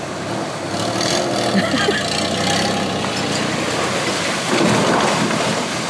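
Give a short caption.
Ford pickup truck's engine running as the truck reverses into the wall of an above-ground pool, with water gushing out over the pool's collapsed side.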